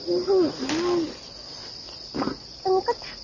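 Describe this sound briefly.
Steady high-pitched insect chorus.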